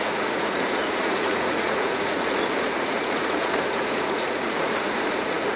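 Steady rushing noise, even and unbroken, with two faint short high chirps about one and a half seconds in.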